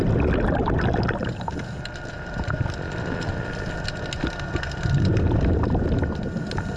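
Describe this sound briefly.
Scuba diver breathing through a regulator underwater.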